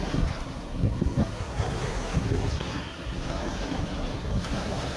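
Wind buffeting the microphone over the wash of sea waves around a kayak in rough water.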